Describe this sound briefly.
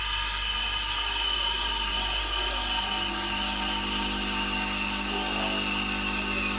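Breville Oracle espresso machine: the automatic steam wand hisses steadily as it textures milk in the jug.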